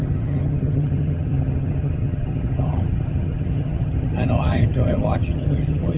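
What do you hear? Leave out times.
Steady low road and engine rumble inside a moving truck's cab, with a man's voice talking over it in short stretches.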